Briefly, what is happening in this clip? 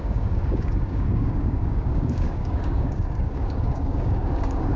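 Wind rushing over an action camera's microphone while riding a bicycle.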